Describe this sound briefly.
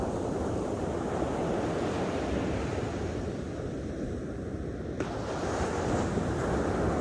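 Ocean surf breaking and washing up a sandy beach.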